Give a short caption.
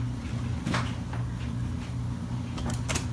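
Scattered plastic clicks and taps as an HP Pavilion DV7 laptop's replacement keyboard is pressed down and shifted in its palm-rest frame, over a steady low hum.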